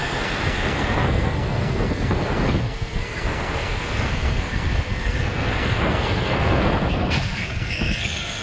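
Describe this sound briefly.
Onboard go-kart motor whining, its pitch rising as the kart accelerates and dropping off into the turns, over and over, over a steady rumble of tyres and wind.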